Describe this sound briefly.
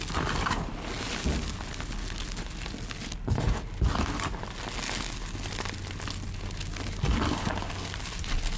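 Hands crushing and squeezing dyed gym chalk powder and clumps: a soft, continuous crumbling crunch with irregular sharp crackles.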